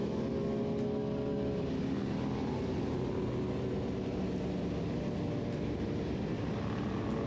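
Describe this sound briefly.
Several sport motorcycle engines running together in a group ride, their pitches rising and falling as riders roll on and off the throttle.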